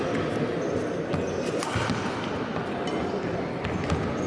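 Badminton rackets striking a shuttlecock in a doubles rally: a string of sharp, short hits about every half second to second, over the steady murmur of a crowded indoor hall.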